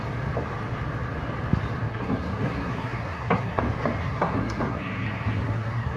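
Wooden spatula stirring fried tomatoes, onion and meat in a metal saucepan, knocking lightly against the pot a few times, over a steady low hum.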